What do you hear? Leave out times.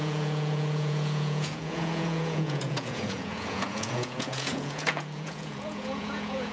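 Rear-loading garbage truck.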